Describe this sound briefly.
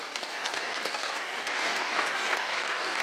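A large audience applauding.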